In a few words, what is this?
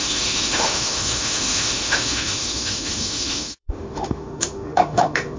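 hiss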